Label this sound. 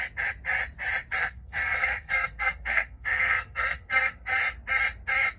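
chicken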